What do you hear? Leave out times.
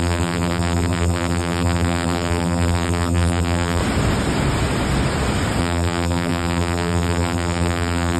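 Cedar Falls, a tall waterfall plunging into its pool, making a steady, unbroken rush of falling water.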